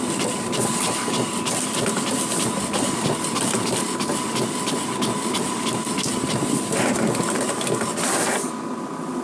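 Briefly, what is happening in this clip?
All-in-one office printer printing pages.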